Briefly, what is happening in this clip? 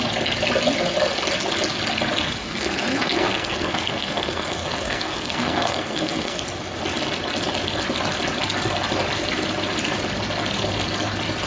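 Steady running water, like a tap pouring into a pool, in the giant otter's enclosure.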